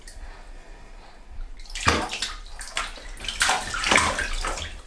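Water sloshing and splashing in a baby bath. It is quiet at first, then there is a run of splashes starting about two seconds in.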